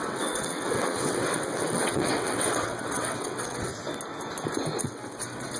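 A miniature schnauzer tussling with a stuffed panda toy: irregular scuffling and rustling, with light metallic jingling in scattered small ticks.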